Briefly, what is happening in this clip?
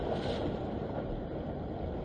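Wind buffeting the microphone over the wash of surf breaking on a rock shelf, a steady rumbling noise.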